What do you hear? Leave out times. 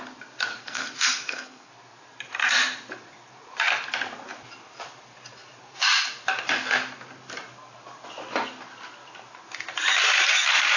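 Plastic building blocks clicking and knocking as the parts of a toy excavator are fitted together.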